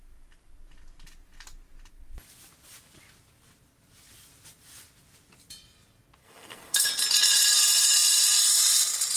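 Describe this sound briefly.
Wood pellets poured into a small tent pellet stove's steel funnel hopper.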